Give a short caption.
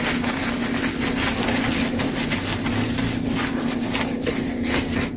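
A gloved hand rubbing mayonnaise onto raw chicken pieces on paper: the disposable plastic glove and the paper rustle and crinkle.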